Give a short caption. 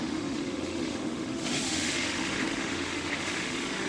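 Whole chickens deep-frying in a large wok of hot oil.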